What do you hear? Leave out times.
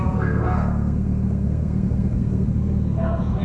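A sport bike's four-cylinder engine at a drag strip start line idles.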